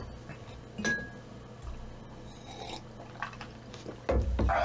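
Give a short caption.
A spoon clinking and scraping against a bowl while mixing rice with stir-fried pork and soybean stew.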